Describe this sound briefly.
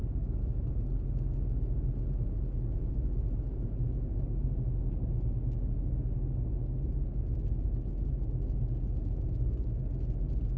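Car driving at motorway speed: a steady low rumble of tyres and engine.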